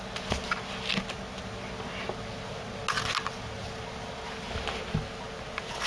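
Scuffling and scratching of a Siamese cat wrestling with a hand on a carpeted cat tree, close to the microphone, with two sharp knocks about a third of a second apart around two and a half seconds in.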